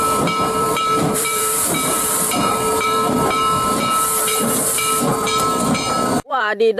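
Western Maryland 734 steam locomotive blowing one long, steady whistle over the hiss of steam, with its exhaust chuffing about twice a second. Everything cuts off suddenly near the end.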